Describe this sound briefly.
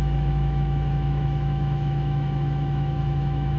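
Steady cabin hum of an Airbus A319-132 airliner on the ground, several fixed tones over a low drone.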